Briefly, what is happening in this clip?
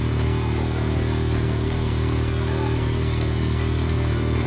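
ATV engine running at a steady speed while riding along a dirt track, with a rapid, even ticking over it.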